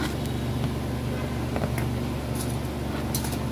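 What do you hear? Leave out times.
A few light, scattered clicks and taps from a paper speaker cone and its voice coil being handled and fitted together, over a steady low drone.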